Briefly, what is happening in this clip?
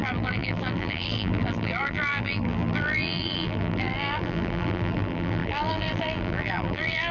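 Steady engine and road drone inside a moving truck's cab, with a person's voice over it throughout.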